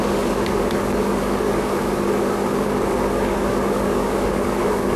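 Transformer-type soldering gun humming steadily at mains frequency while held on a ground joint soldered to the amplifier's chassis, which it struggles to bring up to heat. A couple of faint clicks about a second in.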